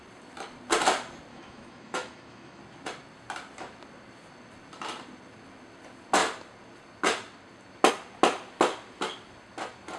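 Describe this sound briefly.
Plastic baby toys knocking and clattering as they are handled.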